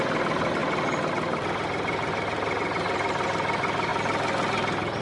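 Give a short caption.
Tractor engine running steadily at an even idle-like pace.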